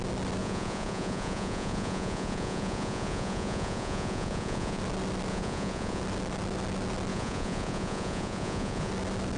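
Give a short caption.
Open-cockpit ultralight aircraft in flight: a steady engine drone under loud wind rush.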